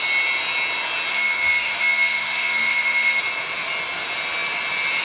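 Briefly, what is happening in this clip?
Antonov An-225's six Progress D-18T turbofan engines running at low taxi power.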